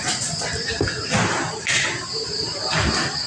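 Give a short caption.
Crickets chirring steadily in a high, even band, with scattered light clicks and taps from a paintbrush dabbing paint onto pumpkin seeds glued to a board.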